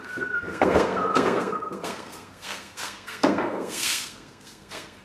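A steady high tone held for about two and a half seconds, then a wooden door being pushed open with a sudden loud scraping rush about three seconds in.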